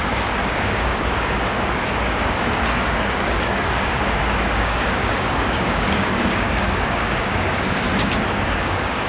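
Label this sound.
bowstring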